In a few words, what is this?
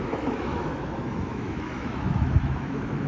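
wind noise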